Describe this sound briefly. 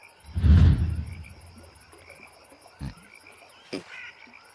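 Pond ambience of frogs croaking over a fast, steady, high insect trill.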